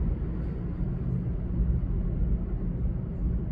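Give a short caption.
Steady low rumble with a faint hum, like machine or traffic noise, running unbroken underneath.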